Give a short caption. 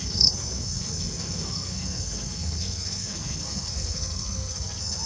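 Steady high-pitched drone of insects.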